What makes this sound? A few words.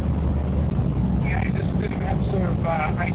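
truck engine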